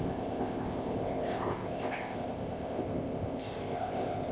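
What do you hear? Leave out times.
Stockholm Metro C6 train car running, heard from inside: a steady rumble of wheels on track, with a whine in several tones that rises and falls gently with speed. A few sharp clicks from the track come in the later part.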